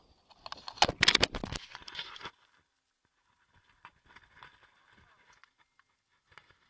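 Loud rustling and crackling handling noise on the camera's microphone, breaking off about two and a half seconds in to faint scattered ticks.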